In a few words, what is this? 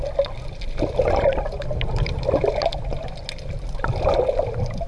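water splashing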